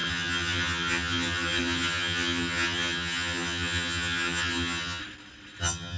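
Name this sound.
cable pulley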